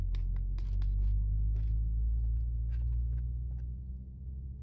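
Light clicks and scrapes of dry cat-food kibble being pushed across a wooden bench by a hand, over a steady low rumble that fades about four seconds in.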